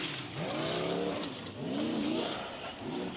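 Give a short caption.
Formula offroad racing buggy's engine revving hard, its pitch rising and falling again and again as the throttle is worked, with tyres spinning in loose gravel and dirt.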